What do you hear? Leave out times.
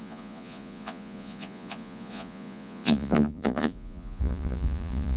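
Scattered small clicks and knocks from hands working the oil drain fitting, a small cap and a drain hose on the oil pan.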